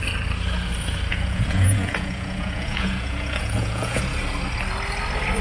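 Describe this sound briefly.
Jeep Grand Cherokee's engine running at low revs as it crawls over a loose rocky mound, with scattered clicks and knocks of stones under the tyres.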